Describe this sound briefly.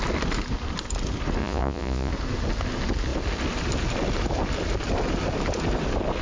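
Wind rushing over the microphone, along with tyre noise and the clicks and knocks of a Giant Reign full-suspension mountain bike rolling down a dirt trail.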